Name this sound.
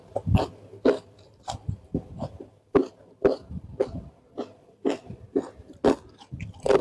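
chewing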